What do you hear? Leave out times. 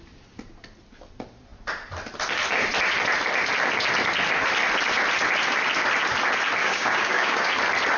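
Audience applause.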